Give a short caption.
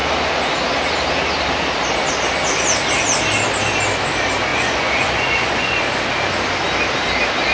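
Birds chirping and calling over a steady rush of flowing water.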